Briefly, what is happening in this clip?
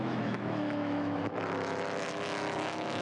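V8 race car engines at full throttle, their pitch climbing through each gear and dropping back at every upshift, over and over as the cars pass.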